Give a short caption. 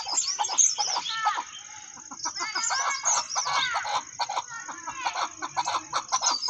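Chukar partridge calling.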